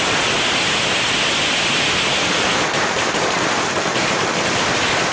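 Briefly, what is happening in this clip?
A long string of firecrackers bursting in rapid succession, so dense that the bangs merge into one loud, continuous crackle.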